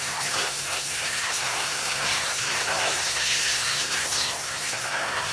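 Water from a garden hose splashing into the dirty water pooled in a top-loading washing machine's plastic tub as a cloth is rinsed under the stream: a loud, steady rush.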